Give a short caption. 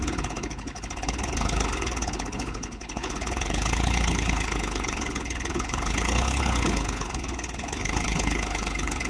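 Eicher 380 tractor's diesel engine running steadily under load, pulling a loaded trolley through sand.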